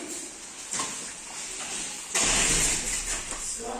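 A sudden loud thud about two seconds in, followed by a second or so of rustling noise that fades away.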